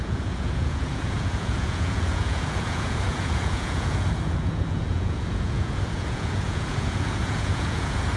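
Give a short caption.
Rows of fountain jets spraying and splashing back onto the lake: a steady rush of falling water.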